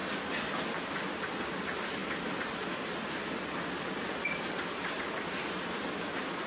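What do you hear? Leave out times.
Chalk tapping and scratching on a blackboard as equations are written, a few faint taps over a steady room noise that is the loudest sound throughout.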